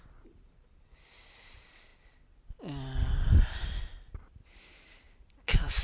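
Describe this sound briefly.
A person's voice making loud, breathy shouts and gasps in separate bursts with pauses between them.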